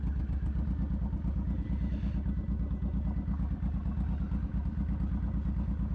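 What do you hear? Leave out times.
Motorcycle engine running steadily, with a low, even exhaust note and no revving.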